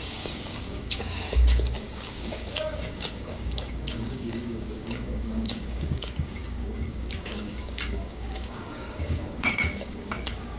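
Panta bhaat, rice soaked in water, being mixed and scooped by hand in a bowl: wet squishing of the rice, chewing, and scattered light clinks of fingers and bangles on the bowls. The sharpest clinks come about nine and a half seconds in, as a hand dips into a small glass bowl.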